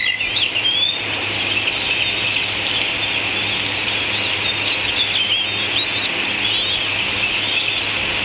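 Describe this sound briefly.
Rapid high-pitched bird chirping, many short rising-and-falling calls overlapping without a break.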